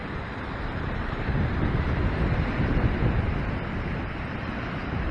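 Ocean surf breaking and washing against a rock ledge, with wind buffeting the microphone as a low rumble. The wash swells to its loudest about halfway through.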